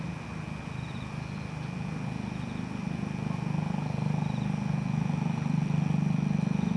Lane TaoMi, Puli Township - Frogs chirping
Frogs chirping
Zoom H2n MS+XY
Puli Township, 桃米巷52-12號, 26 March 2016, 20:48